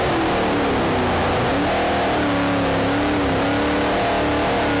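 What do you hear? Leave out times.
Prostock dirt-track race car's engine running hard at racing speed, heard loud from inside the cockpit.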